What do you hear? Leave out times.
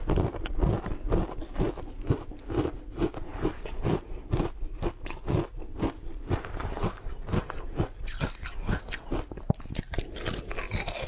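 Frozen ice being bitten and chewed.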